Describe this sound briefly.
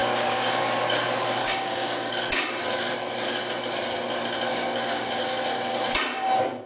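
Car lift's electric hydraulic pump running as it raises the car body off the engine, transmission and subframe, a steady machine hum with four sharp clicks along the way.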